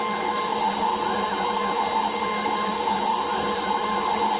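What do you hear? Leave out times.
CNC router spindle running with a steady whine while a fine tapered bit carves a relief into the board, with the sound of the cut rising and falling slightly as the bit moves.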